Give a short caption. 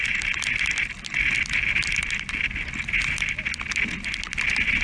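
Strong wind buffeting the microphone on the deck of a heeled sailing yacht in rough seas. A low rumble runs under a hissing rush that drops away briefly a few times.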